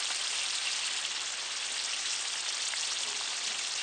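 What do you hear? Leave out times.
Scorpions deep-frying in a wok of hot oil: a steady sizzle of bubbling oil.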